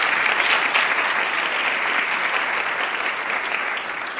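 Audience applauding, steady at first and dying away near the end.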